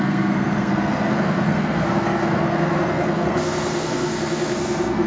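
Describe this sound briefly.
Small diesel shunting locomotive's engine running steadily as it moves slowly along the line with a coach.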